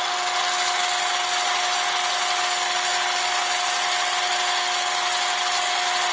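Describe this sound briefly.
Metal lathe running at a steady speed after spinning up, its drive giving a steady whine over an even hiss.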